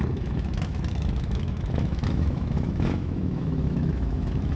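A vehicle engine running at idle, a steady low rumble with a few brief swells.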